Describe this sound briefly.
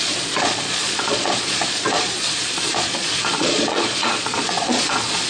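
Chopped chicken and diced capsicum sizzling in a frying pan while a steel spoon stirs them, scraping and tapping against the pan at irregular intervals.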